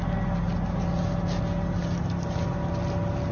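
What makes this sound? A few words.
cotton picker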